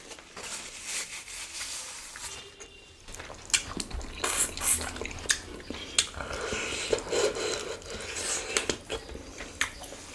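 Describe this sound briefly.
Close-miked eating sounds: chewing and mouth noises while fingers mix and scoop bhuna khichuri on a plate, with many small clicks and clinks against the dish.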